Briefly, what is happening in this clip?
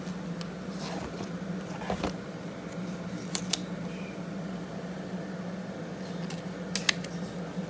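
A steady low hum, with scattered crinkles, taps and rustles of plastic wrap and paperboard as an Apple Watch box is unwrapped and slid open.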